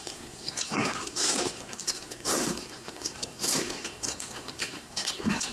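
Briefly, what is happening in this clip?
Noodles being slurped and chewed.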